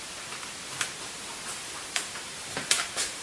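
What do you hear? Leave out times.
Scattered light clicks and taps at irregular intervals from small objects being handled at a desk.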